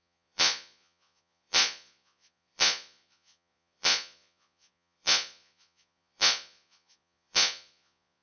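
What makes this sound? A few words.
air pistol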